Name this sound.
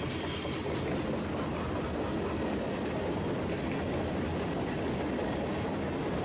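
freight train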